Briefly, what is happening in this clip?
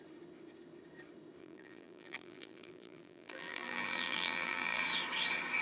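A gouge cutting into a dry spalted maple bowl blank spinning on a wood lathe, making a scraping shaving noise as the shavings peel off.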